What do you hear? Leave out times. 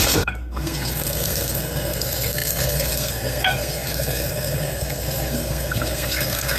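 Aluminium foil crinkling as it is pulled off a glass baking dish, with two loud rustles.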